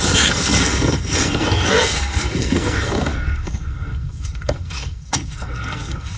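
Rubber serpentine belt and gloved hands rubbing and scraping against the engine's pulleys as a new belt is worked around them, with a sharper knock about two seconds in. It goes quieter after about three and a half seconds, leaving a few light clicks.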